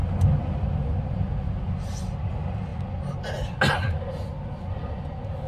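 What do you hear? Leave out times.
Steady low rumble of a driverless Incheon Subway Line 2 train running through a tunnel, heard from inside the car.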